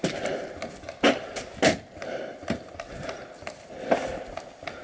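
Paintball markers firing during a game: about seven sharp pops at irregular intervals, some louder and closer than others.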